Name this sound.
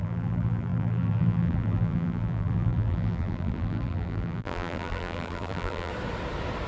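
vehicle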